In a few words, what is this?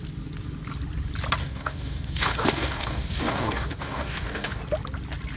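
water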